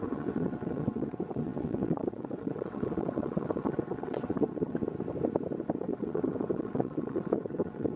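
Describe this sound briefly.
Ventisol New 50 cm wall fan running steadily on its lowest speed with a borrowed Ventisol Turbo 6 turbo-style blade: an even rush of moving air with a steady hum of several tones over it.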